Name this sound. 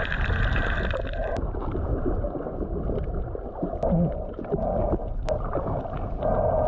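underwater ambience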